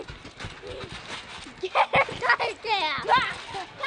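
Young children's excited voices, shouting and squealing. The loudest high, wavering cries come in the second half.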